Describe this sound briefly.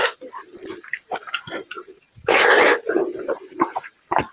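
Close-up mukbang eating sounds: wet chewing and lip smacking, with fingers squishing rice and mutton curry on the plate.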